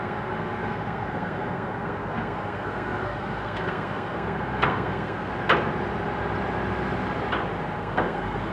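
Steady drone of diesel earthmoving machinery, hydraulic excavators and a wheel loader, running on the site. A handful of short, sharp clacks come from about four and a half seconds in to near the end, the two loudest about a second apart.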